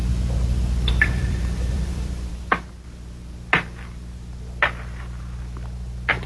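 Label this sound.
knocks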